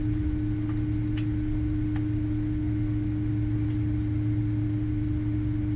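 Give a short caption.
Steady cabin drone of a Boeing 767-300ER taxiing, with its engines at idle.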